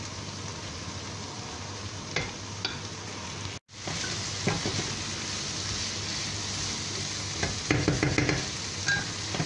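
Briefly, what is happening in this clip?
Onions and peas sizzling in a non-stick frying pan, stirred and scraped with a wooden spatula.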